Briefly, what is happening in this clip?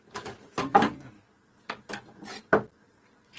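Chef's knife chopping green onion on a wooden cutting board.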